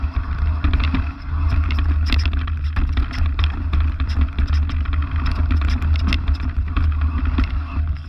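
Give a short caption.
Cube Stereo Hybrid electric mountain bike riding fast down a rough dirt trail, its frame and tyres clattering with rapid clicks and knocks over roots and stones, under a heavy steady rumble of wind buffeting the microphone.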